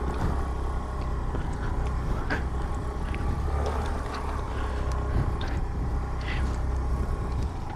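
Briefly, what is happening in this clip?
Suzuki Van Van 125's single-cylinder engine running at low speed as the motorcycle rides along a rough dirt trail, with scattered knocks from the bike over the uneven ground.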